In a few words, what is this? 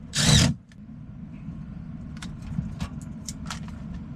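rustling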